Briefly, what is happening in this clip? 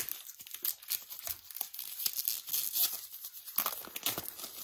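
Packaging wrap being torn open and crumpled by hand, in a run of irregular crackles and short rips.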